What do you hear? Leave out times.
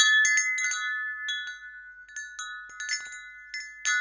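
Wind chime tinkling.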